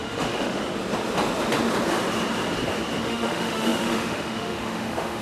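A New York City subway train pulls into the station alongside the platform. The wheels clatter over the rails under a thin, high steady whine, loudest in the middle as the cars go by, then easing slightly near the end.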